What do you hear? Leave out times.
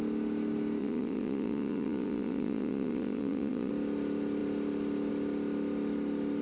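Racecar engine running hard at high revs, heard from inside the cockpit. The note holds steady and creeps slowly up in pitch.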